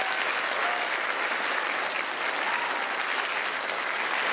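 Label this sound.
applause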